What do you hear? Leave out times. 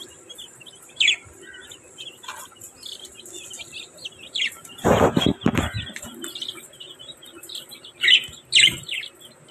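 Budgerigars and small chicks in a cage chirping and peeping in short, scattered calls.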